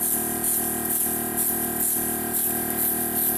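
Handheld airbrush giving short hissing spurts, about two a second, as its trigger is flicked again and again. A steady low hum runs underneath.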